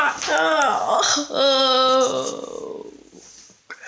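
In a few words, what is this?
human voice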